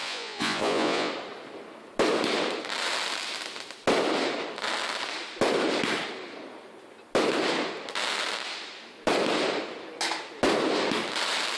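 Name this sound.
fireworks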